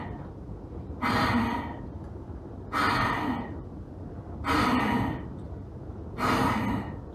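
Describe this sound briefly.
Bhastrika (bellows breath) pranayama.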